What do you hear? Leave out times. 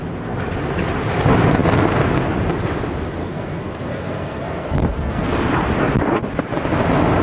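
Concrete smokestacks toppling and crashing down in an explosive demolition: a loud continuous rumble that swells and fades.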